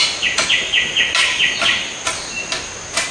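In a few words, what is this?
knocks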